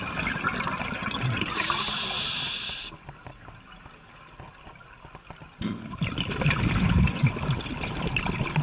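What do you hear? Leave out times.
Scuba diver breathing through a regulator underwater.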